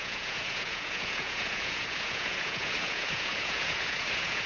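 Water pouring from the stone spouts of an ancient Inca aqueduct and splashing into a pool below: a steady splashing rush.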